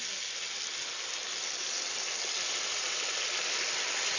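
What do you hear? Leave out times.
Diced bacon and onions frying in a hot cast-iron skillet: a steady, loud sizzle of spitting fat.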